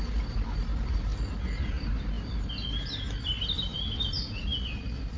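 Outdoor ambience: a small bird gives a quick run of warbling chirps about halfway through, over a steady high insect trill and a low background rumble.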